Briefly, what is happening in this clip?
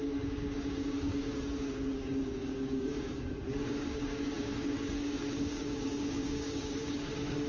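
Union Pacific Big Boy 4014 steam locomotive's chime whistle blowing a long chord as it nears the crossing.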